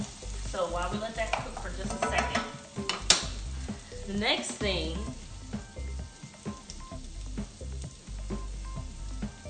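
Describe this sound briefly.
Chopped onion sizzling in hot oil in a saucepan while a wooden spoon stirs and scrapes it around the pan, with two sharp knocks of the spoon against the pan. A few wavering pitched sounds come and go over the frying.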